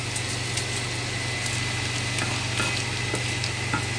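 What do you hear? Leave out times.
A steady machine hum with a thin high whine, typical of a kitchen appliance such as a vent fan running.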